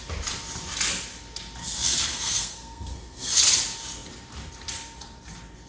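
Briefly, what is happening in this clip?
Retractable steel tape measure being pulled out along a wooden floor, its blade rattling and scraping in irregular bursts.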